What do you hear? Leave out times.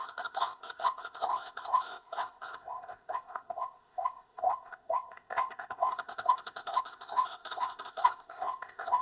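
White-breasted waterhen (ruak-ruak) calling.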